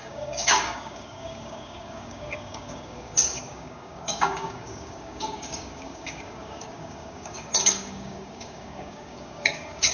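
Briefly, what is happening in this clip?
Clothes hangers clicking and scraping along a chrome clothing-rack rail as dresses are pushed aside and pulled out: a dozen or so sharp irregular clinks with short quiet gaps between.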